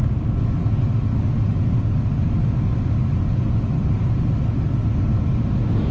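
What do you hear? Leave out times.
Boeing 777-300ER's GE90 jet engines at takeoff power, heard from inside the cabin as a loud, steady rumble.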